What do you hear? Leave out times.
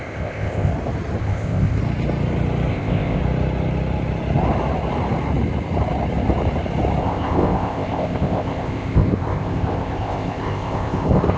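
Motorcycle riding along a road: the engine runs steadily under a continuous rush of wind over the microphone.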